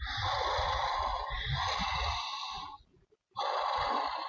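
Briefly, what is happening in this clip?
A man breathing heavily and deeply through his mouth: long, noisy breaths in and out, about eight of them with short pauses between.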